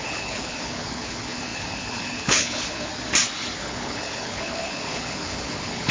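Air bubble film (bubble wrap) making machine running with a steady noise, broken by short sharp hisses of air that come in pairs about a second apart, about every three to four seconds.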